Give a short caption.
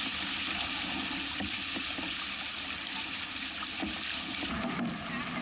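Wind buffeting the microphone over the rush and slap of choppy lake water, first as the Hobie 16 catamaran's hulls cut through the waves under sail.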